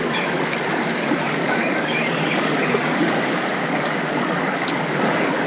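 Trout stream flowing, a steady even rush of water.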